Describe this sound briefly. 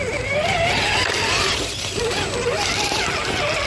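Electric motor and drivetrain of a radio-controlled crawler truck whining as it climbs over leaves and sticks.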